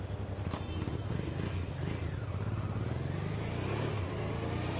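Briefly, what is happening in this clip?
Motorbike engine being revved up and down several times.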